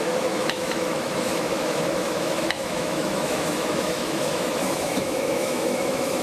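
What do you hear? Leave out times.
Stir-frying in a wok over a high gas flame: the commercial wok burner's steady roar mixed with diced onions and potatoes sizzling, and a metal ladle knocking against the wok now and then.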